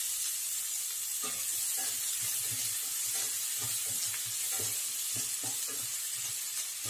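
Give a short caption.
Chopped onions sizzling in hot coconut oil in a stainless steel pot. A wooden spatula stirs them with repeated scrapes and taps against the pot.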